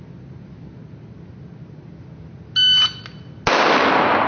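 AMG Lab Commander shot timer beeping for about a third of a second, then a little under a second later a single loud pistol shot that echoes through the indoor range, with a light click near the end. The gap between beep and shot is a 0.92-second draw from the holster.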